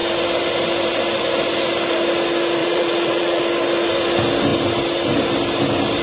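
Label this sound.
hand mixer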